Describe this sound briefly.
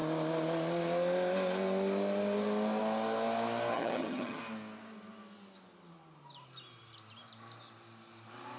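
A slalom race car's engine being driven hard, revs climbing and dropping again and again as it accelerates, shifts and lifts off between the cones.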